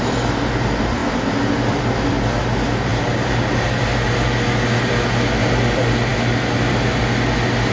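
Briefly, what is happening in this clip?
A 1999 Bryant 4-ton central air conditioner condensing unit running: a steady mechanical hum of compressor and condenser fan.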